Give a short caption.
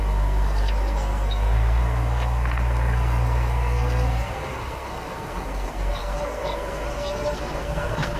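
Outdoor ambience.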